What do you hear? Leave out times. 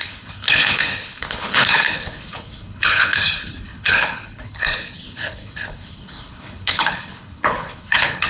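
An adjustable wrench clinking and scraping against the steel of a metal lathe's carriage as it is fitted and turned: about a dozen short, irregular metallic clinks with a brief ring after each.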